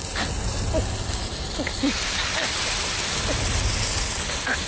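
Steady hissing ambience over a low rumble, with a few brief, faint short sounds scattered through it.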